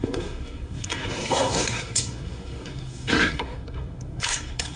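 Heavy breaths, then a click and the sharp snap of a crossbow firing near the end, the loudest sound.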